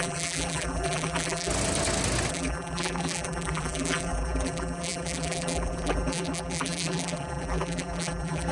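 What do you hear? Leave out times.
Engines of Eastonmade hydraulic wood splitters running steadily, with occasional sharp cracks of wood splitting.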